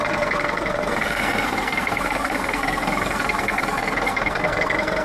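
Lansing Bagnall FODR6 forklift running steadily while its hydraulics work the freshly resealed tilt cylinder back and forth to bleed the air out of it.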